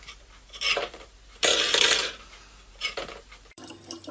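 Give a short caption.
A metal bowl clattering and scraping on a wooden floor in irregular bursts as a cat paws it about.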